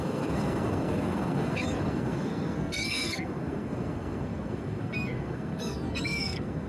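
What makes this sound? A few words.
surf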